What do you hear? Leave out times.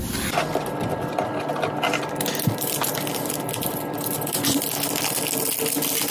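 Foil trading-card pack wrapper being torn open and crinkled by hand.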